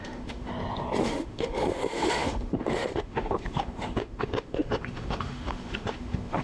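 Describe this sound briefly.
Close-miked eating: wet chewing and lip-smacking of soft flat noodles and rice cakes in sauce.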